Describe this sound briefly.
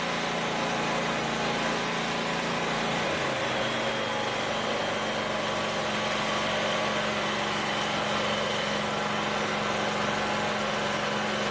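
Portable gasoline generator running steadily, reading about 80 dB on a sound meter.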